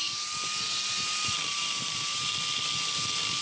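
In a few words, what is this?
angle grinder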